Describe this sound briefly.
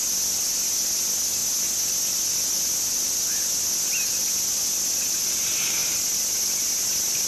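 A steady, high-pitched chorus of insects trilling without a break, with a few short, faint chirps scattered through it.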